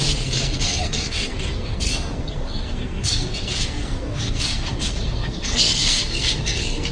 Barrio Histórico, Colonia del Sacramento, Uruguay - Plaza mayor
Plaza mayor, muchas cotorras y algun auto que pasa. cerca de un restaurante done la gente come